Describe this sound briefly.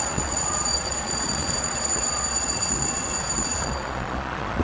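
Fire engine's siren with its pitch falling slowly.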